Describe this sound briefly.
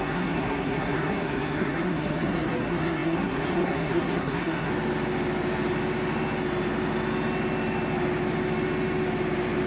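Massey Ferguson 385 tractor's four-cylinder diesel engine running steadily under load, pulling a three-tine chisel plough through the soil. A loud, even drone.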